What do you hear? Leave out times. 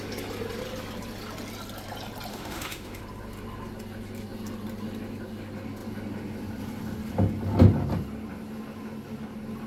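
Hard objects clanking and clinking as they are handled.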